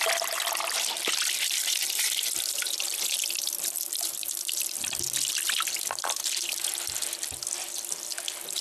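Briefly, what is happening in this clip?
Water running and splashing from a hose over mud-caked clay pottery, with a stiff plastic scrubbing brush rasping over the pieces in quick strokes.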